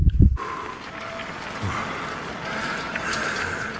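A brief gust of wind buffeting the microphone, then a film soundtrack's steady night-time background hiss with a faint high hum.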